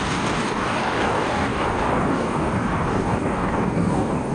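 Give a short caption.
Steady wind rush on the microphone over the engine and tyre noise of a moving motorbike.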